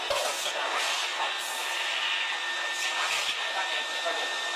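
CNC tube bending machine at work on a steel tube: a steady whooshing machine noise with a sharp clack about a third of a second in and several short hissing bursts.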